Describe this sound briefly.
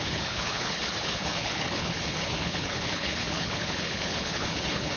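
Steady running noise in the cab of an SNCF 141 R Mikado steam locomotive at speed, an even rushing din without breaks.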